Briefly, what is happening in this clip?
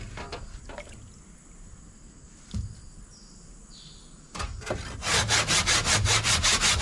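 Fast, rasping back-and-forth strokes of a hand tool, in two long bouts.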